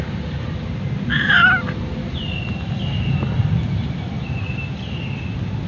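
A tortoiseshell-and-white cat meows once, loudly, about one and a half seconds in, asking for food. Several faint, thin high calls follow, each sliding down in pitch.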